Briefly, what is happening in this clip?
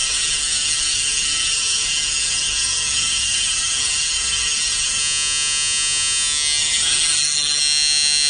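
Mickey Sharpz Hybrid frame coil tattoo machine, set up as a long-throw liner with 8-layer coils, buzzing steadily at 4 volts.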